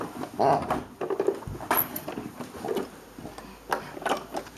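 Scattered small knocks, clicks and rustles of handling close by, with a brief soft child's vocal sound a little under a second in.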